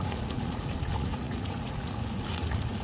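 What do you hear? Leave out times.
Spiced gravy simmering in a pan: a steady bubbling sizzle with a few faint pops, over a low steady hum.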